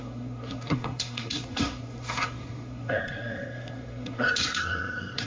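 Light irregular clicks and ticks from a 3D-printed circular sock knitting machine as its needle cylinder is turned slowly by hand and the latch needles pass the cams. A thin steady tone sounds about three seconds in for a little over a second.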